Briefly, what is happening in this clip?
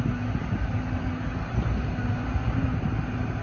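Caterpillar 313 GC excavator running as its upper structure swings and the boom and bucket move. The diesel engine and hydraulics give a steady low hum, with a few knocks from the moving machinery.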